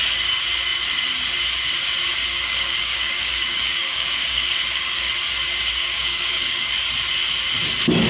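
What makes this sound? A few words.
model crane motor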